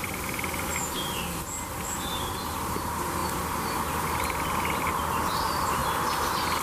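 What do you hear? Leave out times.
Narrow-bordered bee hawkmoth's wings humming low and steady as it hovers at flowers. Faint high chirps and short buzzy trills come and go.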